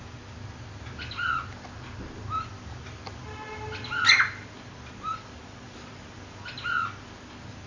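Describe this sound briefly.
Cockatiel calling.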